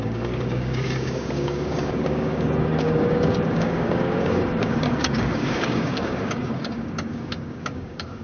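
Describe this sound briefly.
2003 Mazda 6's engine heard from inside the cabin, pulling up through the revs as the car accelerates, easing off.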